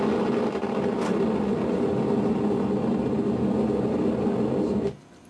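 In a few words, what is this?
EMG monitor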